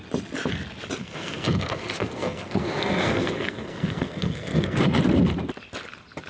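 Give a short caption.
Light footsteps on gravel.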